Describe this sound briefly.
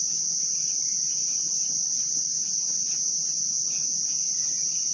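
Steady, high-pitched chorus of insects (crickets or cicadas) droning without a break.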